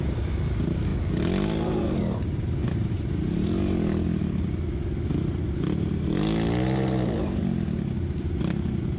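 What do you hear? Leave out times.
Dirt bike engine revving up and down again and again.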